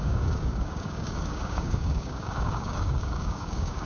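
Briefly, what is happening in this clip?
Bullock cart race passing close: a steady low rumble of engine and wind noise.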